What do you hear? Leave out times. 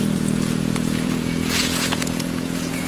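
A motor vehicle's engine running steadily and slowly fading.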